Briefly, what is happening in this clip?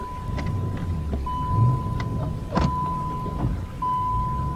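Low, fairly faint rumble of a Chevrolet Corvette C4's V8 engine as the car pulls away.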